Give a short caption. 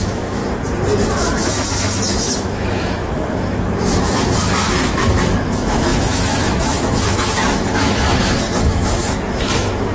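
Charcoal being rubbed and stroked across drawing paper: a soft, scratchy rubbing in irregular strokes with short pauses.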